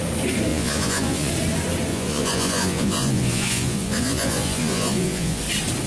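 Kitchen knife cutting through soft bread dough and scraping and tapping on a wooden chopping board, faint, with a short stroke every second or so.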